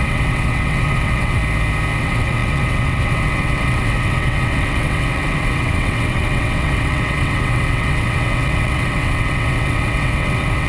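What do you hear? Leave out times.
Ultralight aircraft's engine and propeller running steadily in level cruise flight, heard from the open cockpit.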